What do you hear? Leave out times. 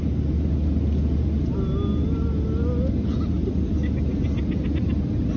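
Steady low drone of a Boeing 737's jet engines and rushing air, heard inside the passenger cabin.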